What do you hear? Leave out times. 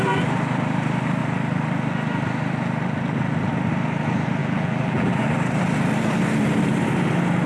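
Steady engine and road noise from a vehicle moving along a wet road.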